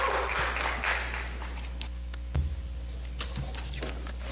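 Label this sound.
applause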